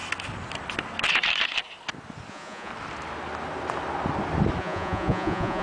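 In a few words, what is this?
impact wrench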